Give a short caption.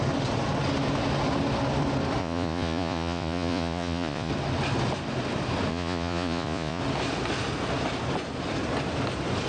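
Diesel freight locomotives running as they pass close by.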